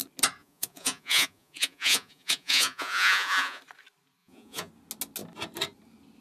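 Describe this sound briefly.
Small neodymium magnet balls clicking and snapping together as they are handled and pressed into place, with several stretches of a loud rushing rattle.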